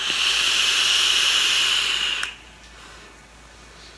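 A long draw on an e-cigarette tube mod: a steady hiss of air and vapour pulled through the atomizer, lasting about two and a half seconds and cutting off suddenly.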